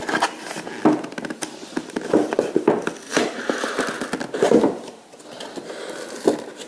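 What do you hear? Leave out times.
Cardboard toy box being pushed in and torn open by hand.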